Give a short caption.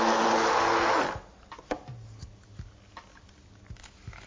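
Electric immersion blender running steadily in a jug of crepe batter.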